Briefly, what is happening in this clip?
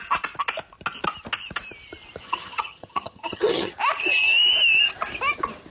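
Toddler laughing in rapid short bursts.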